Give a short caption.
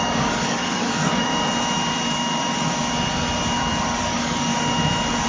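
Milwaukee M18 Fuel battery-powered blower running at full speed: a steady rush of air with a high electric-motor whine.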